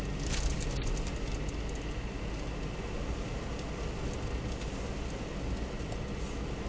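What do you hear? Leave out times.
Car driving on a snow-covered road, heard from inside the cabin: a steady low rumble of engine and tyres on snow.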